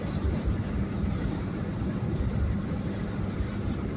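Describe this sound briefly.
Cabin sound of a Suzuki Swift GTi hatchback on the move: a steady engine hum with road noise.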